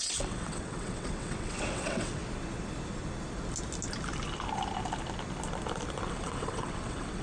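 Beer opened with a short, sharp hiss under half a second in, then poured out, with liquid splashing and fizzing.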